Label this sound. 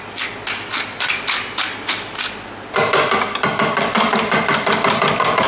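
pepper mill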